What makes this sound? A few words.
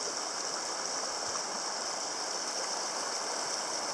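stream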